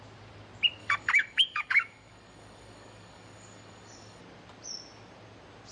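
Stripe-throated bulbul singing: a quick, loud phrase of about six clear, bubbly notes about a second in. A few faint, short, high chirps follow later.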